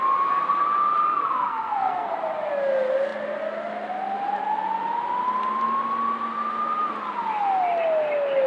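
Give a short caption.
Emergency vehicle siren wailing: a brief steady tone.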